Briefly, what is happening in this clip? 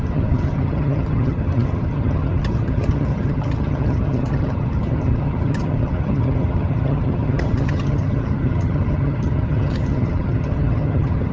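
Steady low hum of an idling car, with a few faint clicks.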